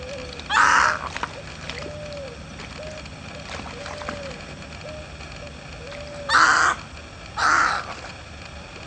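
Three loud harsh bird calls, each under half a second long: one about half a second in and a close pair near the end. Faint short notes repeat quietly in between.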